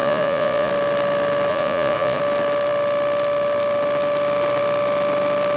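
Single-engine light aircraft at full takeoff power, heard from inside the cockpit: the engine and propeller make a steady drone with a strong, even tone through the takeoff roll and lift-off. The engine is a Corvair-conversion engine.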